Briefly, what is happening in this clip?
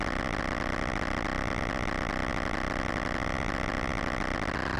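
Cosmotronic Vortex complex oscillator droning, its knobs being turned by hand.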